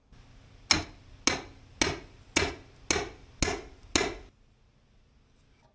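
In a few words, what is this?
hammer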